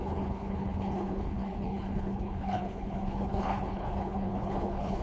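Pune Metro train running, heard from inside the carriage: a steady rumble with a constant low hum, and faint voices around the middle.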